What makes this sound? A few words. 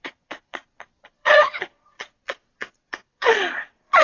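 voice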